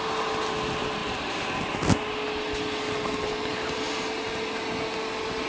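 A fan running steadily, a hiss with a steady hum, and a single sharp click a little under halfway through.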